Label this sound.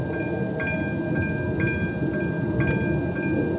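crossing bell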